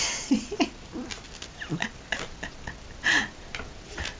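Domestic cat playing with a small rolled-up fur toy: a short rustle at the start, then scattered soft taps and clicks with a few brief, faint sounds from the cat.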